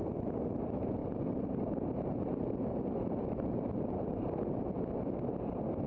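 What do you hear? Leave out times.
Off-road trail motorcycle engine running steadily under way, mixed with wind noise on the camera's microphone.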